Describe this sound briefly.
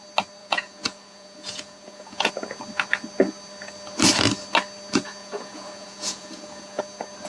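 Irregular light clicks and taps of fine metal tweezers and a soldering iron tip on a small circuit board and the bench while tiny surface-mount LEDs are hand-soldered, over a faint steady electrical hum.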